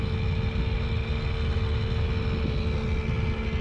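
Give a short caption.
Jawa Babetta 210 moped's small two-stroke single-cylinder engine running at cruising speed with a steady, high engine note, heard under heavy wind noise on the microphone.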